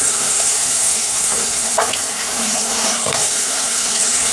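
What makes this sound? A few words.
faucet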